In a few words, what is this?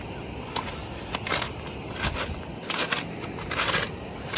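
footsteps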